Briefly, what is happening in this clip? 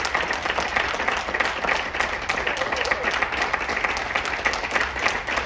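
Audience applauding.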